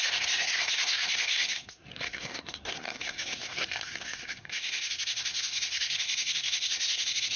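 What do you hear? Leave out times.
A steel scissor blade being honed by hand on a round sharpening stone: a steady, hissing scrape of steel on stone, broken by brief pauses between runs of strokes.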